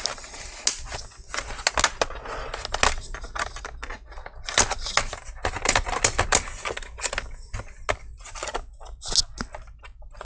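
Plastic pry tool working along the edge of an Asus ROG G513QY laptop's plastic bottom cover, giving a run of irregular sharp clicks and snaps as the cover's clips come loose. The clicks come thickest between about four and a half and six and a half seconds in, with a short scratchy burst near the end.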